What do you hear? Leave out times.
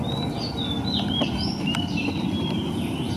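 Small birds chirping.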